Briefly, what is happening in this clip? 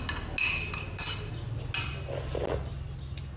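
Metal spoon clinking and scraping against ceramic bowls as someone eats from them.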